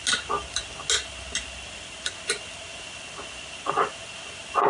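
Light metallic clicks and taps of steel engine parts being handled and seated as a cylinder assembly is worked back into place, with a few louder knocks near the end.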